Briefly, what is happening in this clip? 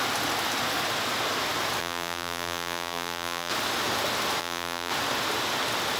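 Steady rain falling, an even hiss with a few faint drop ticks.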